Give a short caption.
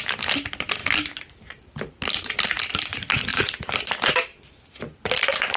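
Glossy slime and the thin plastic cups it comes in crackling and crinkling as hands squeeze and pull the slime out.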